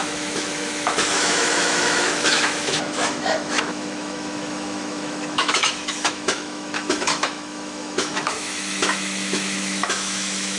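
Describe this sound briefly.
Filotec auto-load CNC scoring machine for printed circuit boards running.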